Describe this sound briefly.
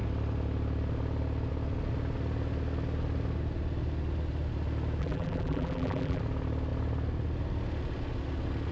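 1967 Triumph Bonneville T120's 650 cc parallel-twin engine running under way, heard from the rider's helmet.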